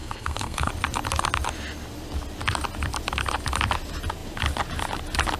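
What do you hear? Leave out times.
Typing on a NovelKeys NK65 65% custom mechanical keyboard with lubed Gateron Milky Yellow linear switches and PBT keycaps, as a keyboard sound test.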